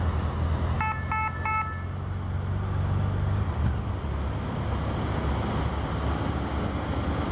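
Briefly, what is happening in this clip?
Heavy-haul tractor unit and its long multi-axle trailer rolling past close by: a steady low engine and tyre rumble.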